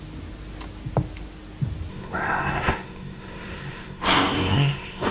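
Men sighing with breathy, satisfied exhales after gulping a cold drink, twice, about two and four seconds in, with a few short knocks of mugs set down on a wooden table. A faint steady hum runs underneath.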